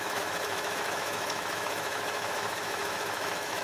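Janome DC 4030 computerized sewing machine running steadily at speed, its motor and needle mechanism going with a fast, even stitching rhythm as it sews a stretch stitch through knit fabric.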